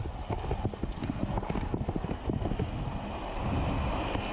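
Speed trikes rolling off the start on asphalt, heard with wind buffeting the action camera's microphone. Many short knocks and clatters come in the first few seconds, then a steady rolling hiss builds as the pack gathers speed.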